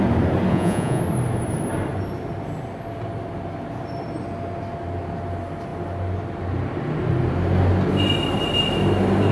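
Low rumble of heavy road traffic, as of a bus or truck running past, swelling again in the last few seconds, with a thin high squeal near the end.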